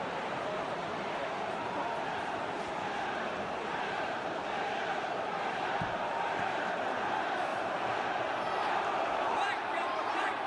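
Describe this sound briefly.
Large football-stadium crowd reacting to an away-side goal.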